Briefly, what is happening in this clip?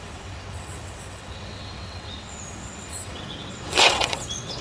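Small birds chirping in the open air.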